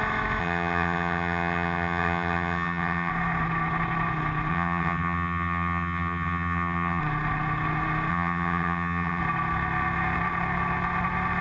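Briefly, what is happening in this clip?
Two-stroke Leopard 125cc kart engine at high revs, holding a steady high pitch.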